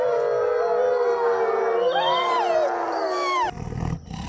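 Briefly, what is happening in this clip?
Wolves howling.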